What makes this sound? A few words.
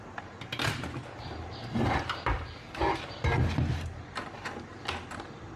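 desoldering pump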